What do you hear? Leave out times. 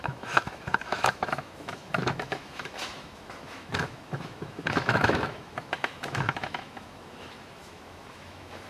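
A run of irregular light clicks and knocks.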